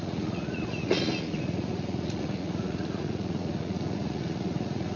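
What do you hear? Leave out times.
A steady low hum of a running motor.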